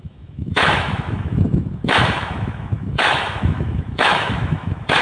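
Five shots from a Smith & Wesson 2206 semi-automatic .22 pistol firing Aguila SS Sniper Subsonic 60-grain rounds, about one a second, each sharp crack trailing off in a short echo.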